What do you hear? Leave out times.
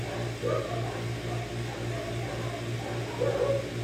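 A steady low electrical hum, with short animal calls breaking in now and then.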